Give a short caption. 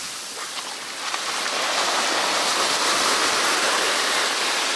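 Sea waves breaking and washing up a sandy beach.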